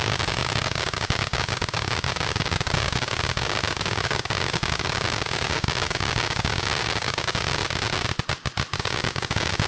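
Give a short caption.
A Liberty 500-gram fireworks fountain burning.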